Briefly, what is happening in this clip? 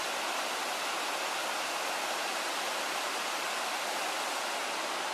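Ogawa Falls, a waterfall falling in thin streams down a cliff into a plunge pool: a steady, even rush of falling and splashing water.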